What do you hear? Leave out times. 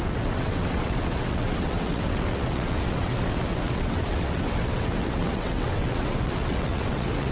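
Brown noise: a steady, unchanging noise signal, heavier in the low end than white noise and thinning out toward the highs.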